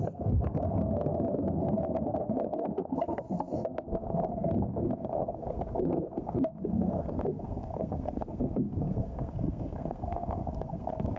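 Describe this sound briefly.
Underwater noise heard through a diver's camera housing: a dense, steady rumbling and bubbling.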